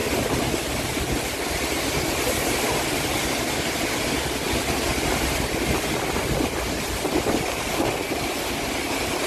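Steady rushing background noise of shipyard work in a drydock, with no single distinct event standing out.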